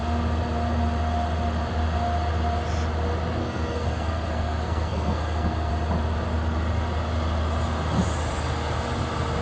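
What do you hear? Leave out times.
Caterpillar 320D excavator's diesel engine running under load while digging and loading, a steady low drone.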